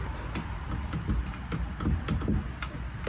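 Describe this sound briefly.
Ratchet wrench clicking in single, irregularly spaced ticks while the connecting rod bolts are tightened through the open crankcase.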